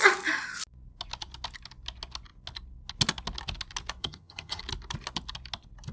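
Rapid, irregular clicking and tapping of small hard objects, in clusters with short gaps, cutting off suddenly near the end.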